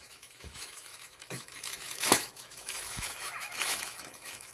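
The thin plastic film of an inflated air-cushion packing pillow crinkles and crackles softly as it is handled and put to the mouth. There is one sharper crack about two seconds in.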